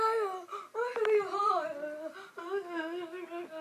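A boy's voice making long, wavering, whiny hums in three drawn-out stretches.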